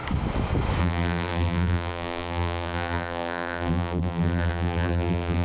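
Gusty lake breeze buffeting the camera microphone: an irregular low rumble with a steady hiss.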